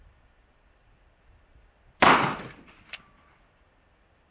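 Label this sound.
revolver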